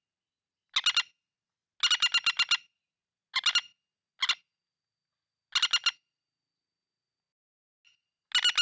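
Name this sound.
woodpecker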